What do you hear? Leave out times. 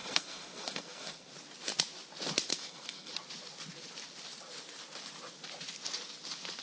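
Footsteps crunching through dry leaf litter and brushing through woodland undergrowth.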